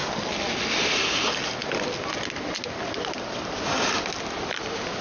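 Primus gas burner hissing steadily under a pot of water. Over it come a run of sharp clicks and crinkles from a stick packet of instant coffee being emptied into the pot.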